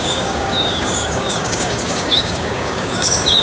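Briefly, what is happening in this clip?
Himalayan bulbuls (white-cheeked bulbuls) calling: an irregular scatter of short, high chirps, many sliding down in pitch, with a few brief rustling noises.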